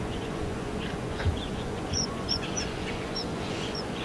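A bird calling outdoors: faint chirps at first, then a run of short, sharp high-pitched chirps repeated every third to half a second from about two seconds in. A steady low hum runs underneath.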